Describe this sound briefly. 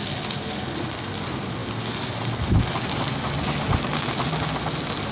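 Skewered mutton liver kebabs sizzling over a charcoal grill: a steady frying hiss with a few sharp crackles scattered through it.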